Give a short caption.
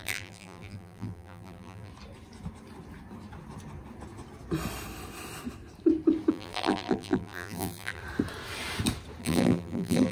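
Dog crunching dry kibble.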